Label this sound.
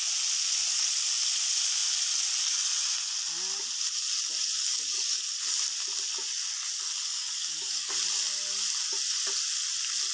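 frying food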